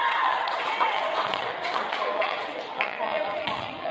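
Voices of players and spectators in a gymnasium, echoing, with a couple of sharp knocks about one and three seconds in.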